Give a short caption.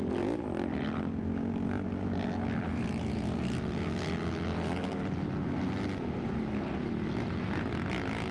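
Racing ATV (quad) engines running hard on a motocross track, revving up and down with speed.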